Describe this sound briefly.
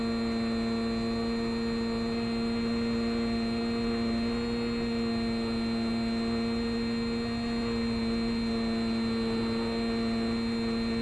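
Electric motor and propeller of a HobbyZone Champ RC airplane humming steadily, heard from a camera mounted on the plane.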